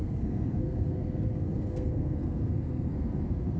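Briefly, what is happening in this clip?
Steady cabin noise of a passenger jet on final approach with flaps extended: engine drone and rushing air, a low rumble with a steady whine above it.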